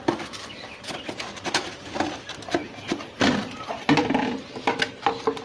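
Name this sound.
chicken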